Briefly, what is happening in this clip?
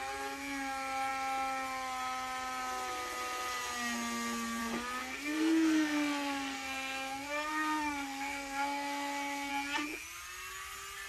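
Dremel rotary tool with a spiral cutting bit cutting holes in a console panel: a high motor whine whose pitch sags and wavers as the bit bites.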